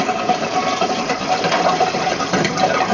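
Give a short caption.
Gasoline pouring from a plastic gas can's spout into a riding mower's plastic fuel tank.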